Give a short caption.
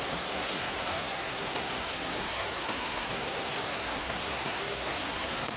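Waterfall cascading down a tall rock face.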